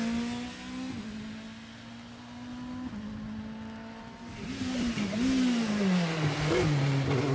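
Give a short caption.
Race car engines pulling hard on a wet hillclimb road, the revs climbing and dropping through several gear changes. The sound eases off briefly.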